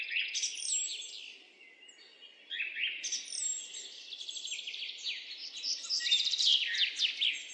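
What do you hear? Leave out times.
Songbirds chirping and singing: quick runs of high, rapid trills and tweets, overlapping one another, with a few brief lulls.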